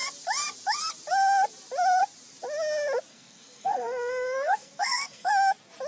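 Pomeranian puppy whining in a string of about a dozen short, high-pitched whimpers, each rising at the start, with two longer drawn-out whines around the middle.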